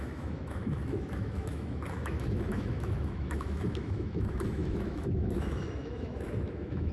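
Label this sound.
table tennis ball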